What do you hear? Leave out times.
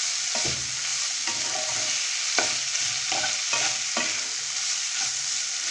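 Chopped vegetables and ground spices frying in oil in a non-stick kadai with a steady sizzle, stirred by a wooden spatula that knocks and scrapes against the pan in irregular taps.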